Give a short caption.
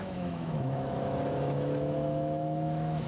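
Ford Cosworth car's engine being driven hard on a circuit. Its note climbs with the revs and drops sharply at each gear change, several times over.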